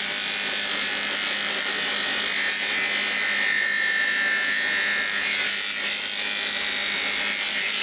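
Electric dog grooming clippers with a No. 10 blade buzzing steadily while clipping the hair on a cockapoo's head. The buzz stops suddenly about seven and a half seconds in.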